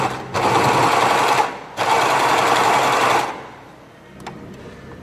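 Willpex WP653 household sewing machine running a straight stitch at a long stitch length, in three short runs with brief pauses between them, stopping about three and a half seconds in. A couple of faint clicks follow.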